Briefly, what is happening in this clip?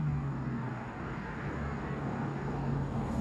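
A motor vehicle's engine running as it passes.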